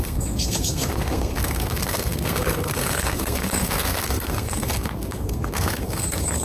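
Snowdrop clumps being pulled apart by hand: faint rustling of leaves and crumbling soil with small crackles, and a louder rustle near the end. A small bird gives short high chirps several times.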